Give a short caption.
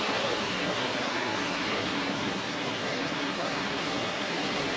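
Ocean surf washing in a steady rush.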